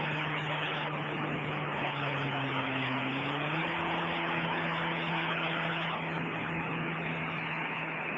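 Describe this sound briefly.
Personal watercraft engine running at speed under a steady rush of water and wind.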